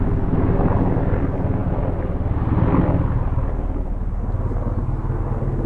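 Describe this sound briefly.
Helicopter flying by, with its rotor beating rapidly under the engine noise.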